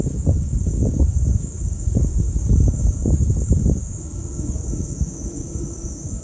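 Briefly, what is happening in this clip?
Steady high-pitched drone of insects.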